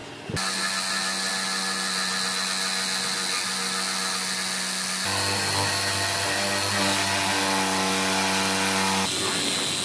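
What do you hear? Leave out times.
Makita 4327 corded jigsaw running and cutting a curve through a wooden tabletop.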